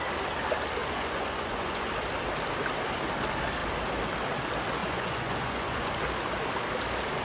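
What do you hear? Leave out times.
Shallow, fast river rushing over and around boulders in small rapids: a steady, even hiss of flowing water that neither swells nor breaks off.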